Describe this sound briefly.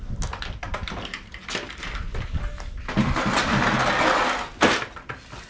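Hands working on a dirt bike.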